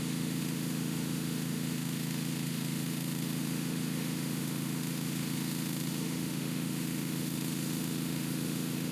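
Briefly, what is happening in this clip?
Sewer jetter's engine running steadily, driving the high-pressure water jet that is clearing a clogged sewer line.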